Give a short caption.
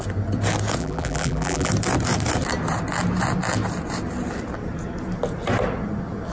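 Crusty French bread being broken and torn apart by hand, the crust crackling.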